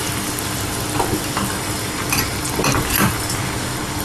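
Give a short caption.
Wooden spatula stirring eggs and sucuk in a stainless steel frying pan: soft, scattered scrapes and taps of the spatula against the pan, about eight in all.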